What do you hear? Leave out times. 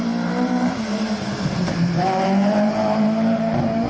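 Rally car engines revving hard, the pitch rising and falling with throttle and gear changes.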